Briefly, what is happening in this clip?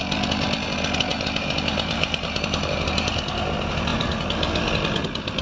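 A gas chainsaw runs at a steady idle.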